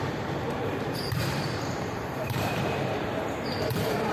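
Volleyball thuds in a large hall: three sharp hits about a second and a half apart, each ringing on briefly in the room.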